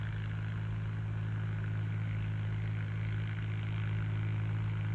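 Steady low drone of a Ford tractor's engine running, even and unchanging throughout.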